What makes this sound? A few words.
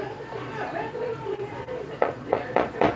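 measuring cup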